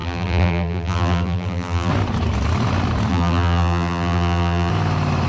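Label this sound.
boat engine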